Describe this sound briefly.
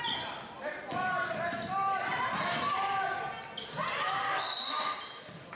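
A basketball bouncing on a hardwood gym floor amid the voices of players and spectators echoing in the gym, with a few brief high squeaks.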